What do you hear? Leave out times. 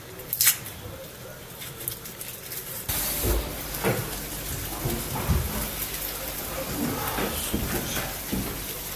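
Knife clicking and scraping as a red onion is peeled on a wooden cutting board.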